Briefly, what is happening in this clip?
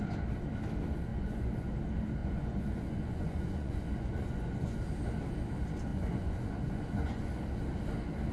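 JR East Shōnan–Shinjuku Line electric train running along the line, heard from inside the passenger car.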